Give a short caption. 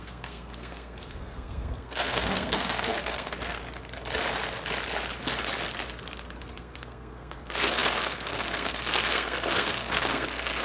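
Plastic outer wrapper of a Nongshim Shin Ramyun five-pack crinkling as hands squeeze and turn the pack over. The crinkling is irregular.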